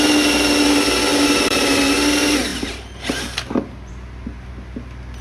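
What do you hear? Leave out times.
Electric drill running in two bursts.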